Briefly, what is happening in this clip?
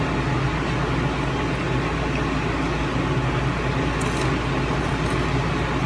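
Steady low mechanical hum with an even background hiss, unchanging throughout.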